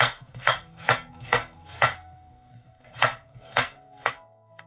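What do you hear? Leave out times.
Chef's knife slicing a carrot into rounds on a bamboo cutting board.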